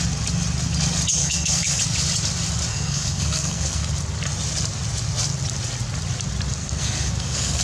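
Dry leaf litter crackling and rustling in short scattered bursts as monkeys shift about on it, thickest about a second in, over a steady low hum.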